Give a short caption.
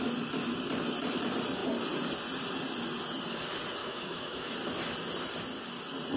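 Optimus 155 kerosene (paraffin) pressure stove burner taking over after a spirit preheat: a few small pops and clicks.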